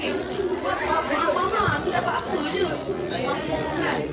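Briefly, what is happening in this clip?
Overlapping chatter of several people talking at once, with no single voice standing out.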